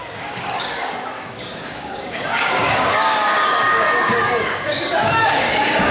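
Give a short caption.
Live basketball game in a large gym: a ball dribbling on the hardwood under steady crowd chatter and shouting, all echoing in the hall.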